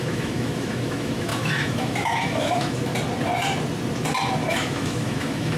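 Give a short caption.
A metal spoon scraping and knocking inside a tin can as condensed cream of mushroom soup is scooped out into a frying pan: a run of short scrapes and clinks.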